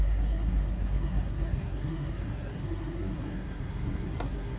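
2005 Mercedes-Benz C240's V6 engine idling steadily at about 1000 rpm shortly after a cold start, heard from inside the cabin. A single sharp click about four seconds in.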